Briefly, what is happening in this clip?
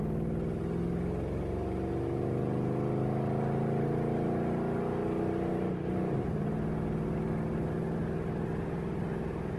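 1969 Chevrolet Impala's engine heard from inside the cabin, pulling under acceleration with its pitch slowly rising.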